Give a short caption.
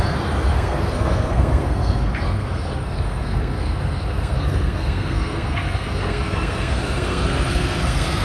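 Outdoor ambience.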